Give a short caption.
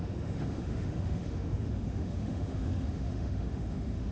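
Tipper truck's diesel engine and tyres giving a steady low drone while it cruises along the road, with a few faint ticks.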